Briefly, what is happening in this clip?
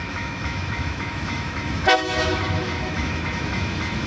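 Level crossing warning bell ringing steadily as a TasRail TR class diesel freight locomotive approaches.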